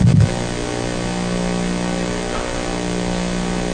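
Steady electrical mains hum in the microphone and sound system. A few short low thumps come right at the start.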